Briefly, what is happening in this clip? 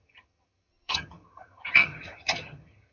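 Close-up mouth sounds of eating by hand.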